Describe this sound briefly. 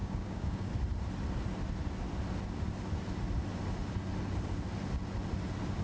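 Wind buffeting the microphone over the rush of the wake, with the steady low drone of a Nelson 34 motor cruiser's engines running at speed.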